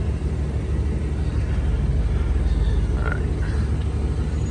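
Chevrolet 2500 HD's 6.6-litre gas V8 running steadily near idle, heard from inside the cab as the truck creeps slowly forward.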